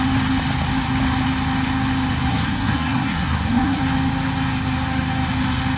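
Tractor engines and a tractor-drawn forage harvester running steadily while chopping maize: one even, unbroken drone with a held hum in it.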